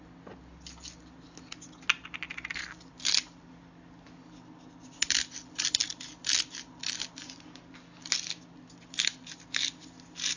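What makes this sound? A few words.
aluminium foil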